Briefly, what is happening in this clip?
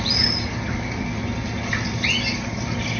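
Caged canaries giving short, scattered chirps and calls, with some wing fluttering, over a steady low hum.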